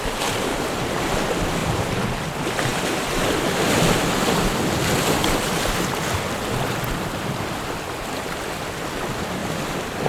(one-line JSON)
{"title": "Carrer Costa den Josep Macià, 5, 17310 Lloret de Mar, Girona, Испания - Sea hitting big rock", "date": "2018-09-06 16:25:00", "description": "Sea hitting a big rock plato, splashes, rare distance spanish voices.", "latitude": "41.70", "longitude": "2.86", "timezone": "Europe/Madrid"}